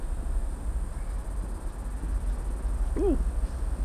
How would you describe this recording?
Back from a bar, drank a few beers and Ive got hiccups. The streetlight makes me think of an insect. PCM-M10, internal microphones.